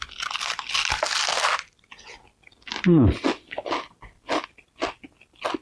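A big bite into a taco in a crispy Parmesan cheese shell, the shell crunching and crackling for nearly two seconds, followed by soft, sparse crunching as it is chewed.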